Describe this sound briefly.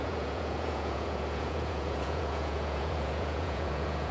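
Self-propelled crop sprayer's engine running steadily as it drives across the field, with a low hum and a broad hiss.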